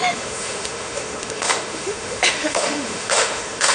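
Five sharp, unevenly spaced hand claps from a step routine, starting about one and a half seconds in.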